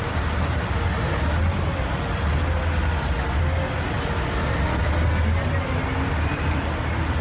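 Heavy tow truck's diesel engine running steadily, a low uneven rumble, with a faint wavering whine above it.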